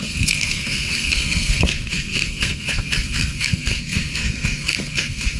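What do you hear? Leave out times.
Spinning reel being cranked to retrieve a cast lure.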